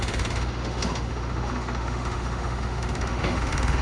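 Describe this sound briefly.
Diesel engines of a JCB 3DX backhoe loader and farm tractors running steadily, with a few sharp knocks and clanks as the backhoe loads mud into a tractor trolley.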